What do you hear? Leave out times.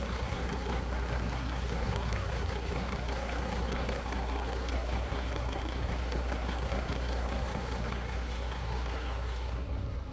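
Detroit Series 60 12.7-litre diesel engine of a 1989 Kenworth W900 idling steadily, heard close up in the engine bay.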